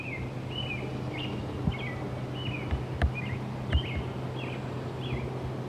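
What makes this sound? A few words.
bird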